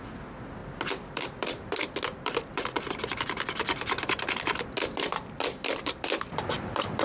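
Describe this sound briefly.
A metal blade scratched repeatedly across the hard plastic casing of a cordless phone keypad in quick, sharp strokes.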